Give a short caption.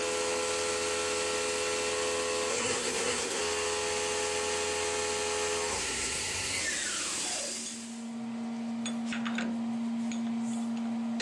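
CNC milling machine spindle running a chamfer tool along the edge of a milled metal plate: a steady whine over the hiss of mist coolant spray.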